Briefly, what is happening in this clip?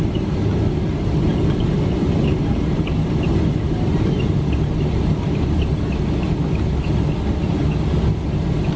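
Steady low rumble of a Boeing 777 heard from inside the cabin as the airliner taxis on the ground, engines and rolling noise blended.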